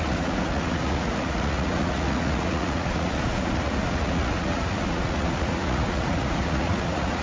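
Shallow stream rushing over rocks in small rapids: a steady, even rush of water with no breaks.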